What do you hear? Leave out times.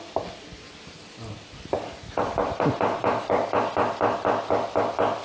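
Chef's knife slicing shallots on a wooden chopping board.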